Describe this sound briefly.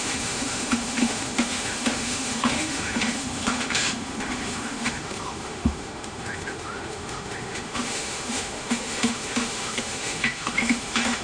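Food sizzling in a wok while a metal spatula scrapes and knocks against the pan in quick, irregular strokes as it is stir-fried.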